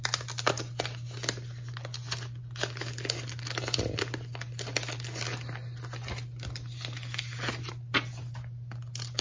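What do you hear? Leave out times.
Clear plastic binder pocket pages crinkling and rustling as photocards are slid out of and into the sleeves, with many small irregular crackles and clicks, over a steady low hum.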